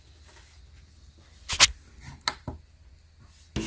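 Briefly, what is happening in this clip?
Scattered sharp clicks, taps and a brief rub at low level.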